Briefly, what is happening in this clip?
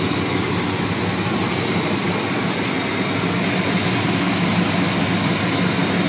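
GMC pickup truck engine idling steadily, heard close up in the open engine bay.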